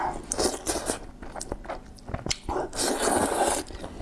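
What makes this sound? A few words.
slurping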